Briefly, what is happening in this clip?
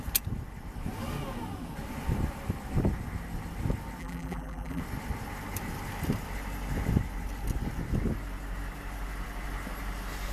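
Chevrolet utility truck engine idling steadily at about 800 rpm.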